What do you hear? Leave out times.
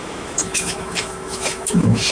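Computer mouse clicking, a few faint separate clicks spread out.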